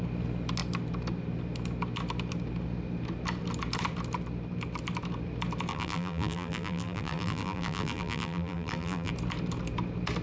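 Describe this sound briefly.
Keys of a Motospeed CK61 mechanical keyboard being pressed and released in quick, irregular runs, clacking close to the microphone.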